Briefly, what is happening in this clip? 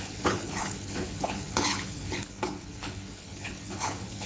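A steel spoon stirring onions, green chillies, garlic and ground spices frying in oil in a non-stick kadhai: irregular scrapes and taps against the pan over a steady sizzle.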